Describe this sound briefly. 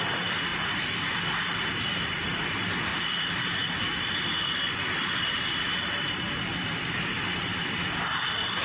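Automatic depalletizer and its bottle conveyor running: a steady, even machine noise with a constant high whine.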